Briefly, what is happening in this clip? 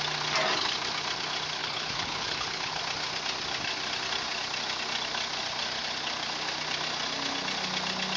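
Case 580C loader backhoe engine running steadily as the front loader lifts and tilts its bucket.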